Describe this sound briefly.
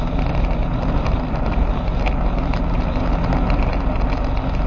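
Motorbike riding at speed: wind buffeting the microphone over the engine's steady running.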